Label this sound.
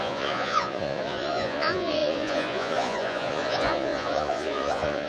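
crowd chatter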